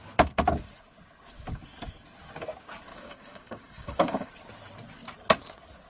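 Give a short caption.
Gear knocking and clattering as someone rummages through a sailboat's cockpit locker and pulls out a bag, with a few sharp knocks and rustling in between.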